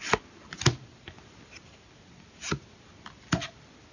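Stiff board game cards being slid and flipped through in the hands: a few short card snaps and rustles, spaced out, with fainter ticks between.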